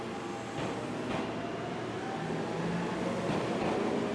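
Seibu 4000 series electric train approaching the platform, its running sound growing steadily louder. The wheels knock over rail joints and points a few times.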